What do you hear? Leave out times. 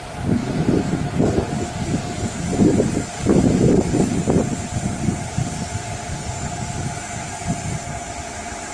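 Autostar I730 LCA motorhome's engine running at low speed as the motorhome manoeuvres slowly.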